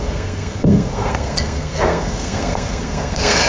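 A quiet room with one soft knock about half a second in, an earthenware teapot being set down on the table, then a few faint clicks.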